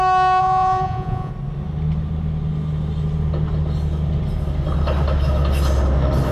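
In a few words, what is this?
diesel train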